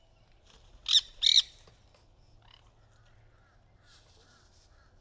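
Nanday conure (black-hooded parakeet) giving two loud, harsh screeches in quick succession about a second in. Fainter, shorter bird calls follow.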